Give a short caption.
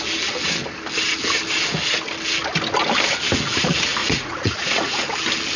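A fishing boat's steady low hum on a calm sea, with scattered short knocks and clicks as fishing tackle is handled at the rail.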